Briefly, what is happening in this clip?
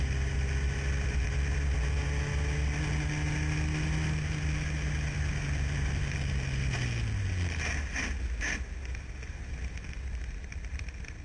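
Renault engine of an open-wheel formula car heard from the cockpit, held at high, steady revs.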